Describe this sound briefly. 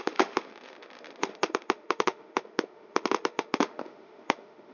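Aerial firework shells going off: scattered sharp bangs.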